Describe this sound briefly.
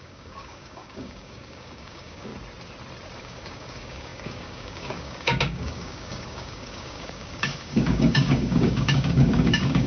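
Fried rice stir-fried in a large carbon-steel wok: a ladle clanks and scrapes against the metal over sizzling.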